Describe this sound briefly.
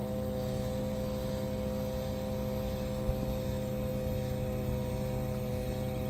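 Radio-controlled model fireboat under way: a steady humming tone with several overtones, slowly getting quieter.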